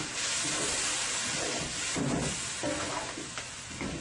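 Potatoes and curry masala sizzling in a nonstick pot as a wooden spoon stirs them, with a few soft knocks and scrapes of the spoon, the loudest about two seconds in. The sizzle slowly fades.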